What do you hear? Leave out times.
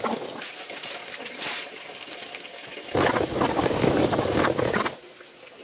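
A flock of white domestic ducks crowding in to feed on scattered grain, quacking and chattering their bills, in several loud stretches separated by quieter gaps.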